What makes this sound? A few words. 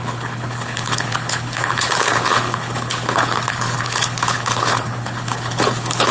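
plastic bag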